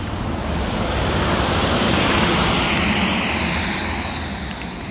Sound effects > Vehicles
Car accelerating on Hervannan valtaväylä
Car driving sound on a slightly wet road. Recorded outdoors on Hervannan valtaväylä road in Hervanta, Tampere using an iPhone 14 Pro for a university vehicle classification project.